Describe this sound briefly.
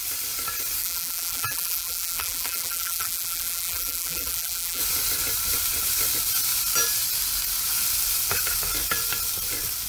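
Diced onion, spring onion and garlic sizzling in hot oil in a nonstick wok, stirred and scraped with a wooden spoon.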